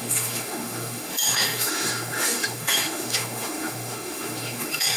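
Metal spoon and fork clinking against bowls while eating: three short sharp clinks a second or two apart, over faint room tone.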